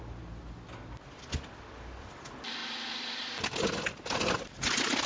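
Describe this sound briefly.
Personal blender running in three short loud pulses, blending pear, frozen berries and yogurt for homemade ice pops.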